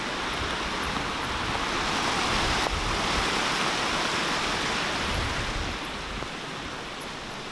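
A small mountain stream rushing, a steady watery hiss that swells louder around the middle and eases off near the end.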